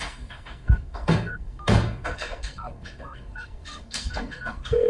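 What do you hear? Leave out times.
Corded landline telephone being dialled: handling clicks and a string of short, high keypad beeps as the number is keyed in.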